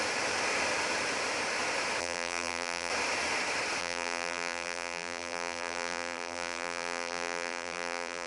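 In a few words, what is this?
motorcycle wind noise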